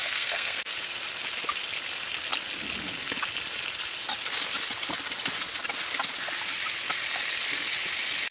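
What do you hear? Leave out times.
Oil sizzling in a metal wok as ground chili-garlic paste fries, with a metal spatula scraping and tapping the pan.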